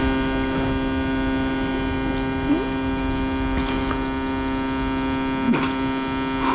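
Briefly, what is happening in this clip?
A steady, even hum with many overtones, broken by three short chirps.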